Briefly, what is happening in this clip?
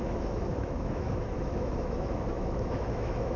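A vehicle engine running steadily, with wind buffeting the microphone.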